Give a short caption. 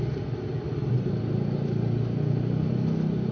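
Motorcycle traffic on a street.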